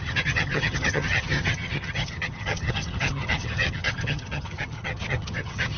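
An older miniature schnauzer panting quickly and rhythmically, out of breath from the walk.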